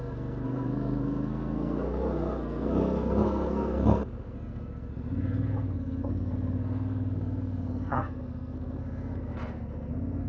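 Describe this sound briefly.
Yamaha Ténéré 700 parallel-twin engine running as the motorcycle rides along a loose gravel road, its note rising and falling with the throttle, with a few short knocks.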